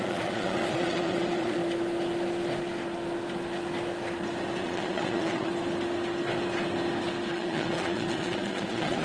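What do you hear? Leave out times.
Massey Ferguson 2270XD large square baler and its tractor running in the field, a steady drone with a whine.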